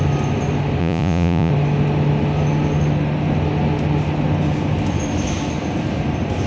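Interior noise of a moving Scania K230UB city bus: the rear-mounted five-cylinder diesel engine drones under a rumble of road and body noise. A steady low hum from the drivetrain drops away about four and a half seconds in.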